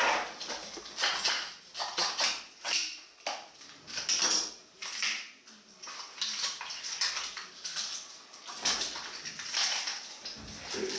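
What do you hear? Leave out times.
Clatter of kitchen utensils and cookware: many short, irregular knocks and clinks.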